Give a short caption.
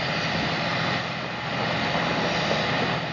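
John Deere row-crop tractor's diesel engine running steadily while pulling a corn planter, growing gradually louder as the rig approaches.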